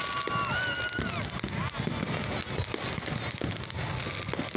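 Fireworks popping and crackling in quick, irregular bursts over the steady chatter of a large crowd.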